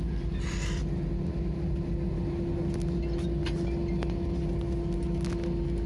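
Airbus A320 cabin noise while taxiing: steady low rumble of the CFM56 engines at idle, with a constant hum running through it. There is a brief hiss about half a second in and a few faint clicks later.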